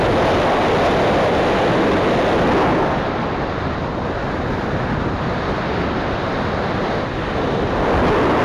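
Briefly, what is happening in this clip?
Heavy wind buffeting on the microphone of an action camera mounted outside a moving car, mixed with road noise.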